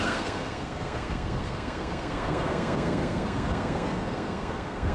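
Surf washing on the shore, a steady rushing noise, mixed with wind buffeting the microphone, with a stronger gust of low rumble near the end.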